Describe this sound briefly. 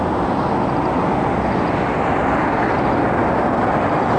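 Steady rushing noise of a vehicle on the nearby road, growing gradually louder as it approaches.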